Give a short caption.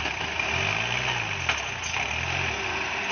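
Diesel engine of a small crawler bulldozer working under load as it pushes soil into a dump truck, with the truck's engine running alongside.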